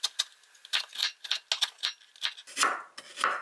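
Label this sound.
knife chopping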